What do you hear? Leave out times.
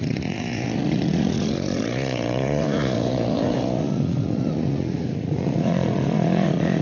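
Several small underbone motorcycle engines racing on a dirt track, overlapping. Each keeps revving up and dropping back in pitch as the riders accelerate and back off.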